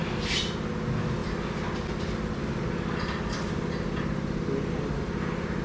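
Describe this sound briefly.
A steady low mechanical hum, with scattered knocks and clicks as metal parts of a newly unboxed machine are handled.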